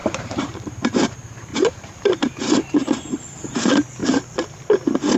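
White plastic jar with a green screw lid being closed and handled: about a dozen short, irregular scrapes and knocks.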